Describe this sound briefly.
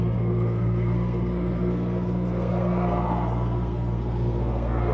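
A steady low drone of several held tones.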